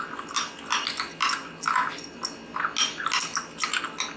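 Metal spoon stirring dry spice powder in a ceramic bowl, scraping and clicking against the bowl in quick repeated strokes, about two to three a second.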